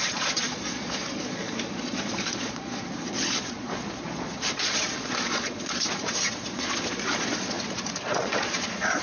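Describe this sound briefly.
Scattered clicks and scuffs as a Dobermann puppy plays with a toy on paving slabs.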